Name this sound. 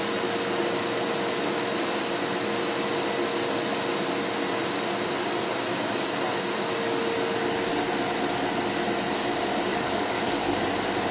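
bench grinder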